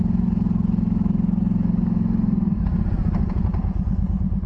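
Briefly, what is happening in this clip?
Kawasaki ATV engine running steadily as it is ridden over a muddy trail.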